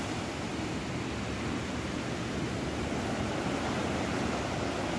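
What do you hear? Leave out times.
Small ocean waves breaking and washing up onto a sandy beach: a continuous surf noise that swells and eases as each wave breaks.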